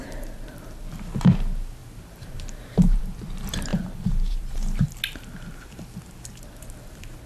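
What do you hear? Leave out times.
Snow crab leg shells cracked and picked apart by hand: scattered sharp cracks and crunches.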